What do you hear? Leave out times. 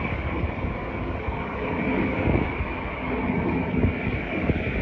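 Beach ambience: small waves washing onto the shore under a steady rush of noise, with faint voices in the background.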